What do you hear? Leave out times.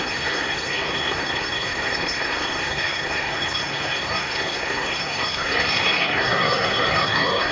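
Borewell drilling rig running steadily, with water blasting out of the casing around the drill pipe: the bore has struck water.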